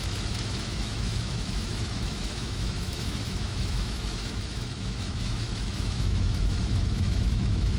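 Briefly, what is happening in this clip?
Heavy rain drumming on a car's roof and windscreen, heard from inside the cabin over the low rumble of the car driving on a wet road.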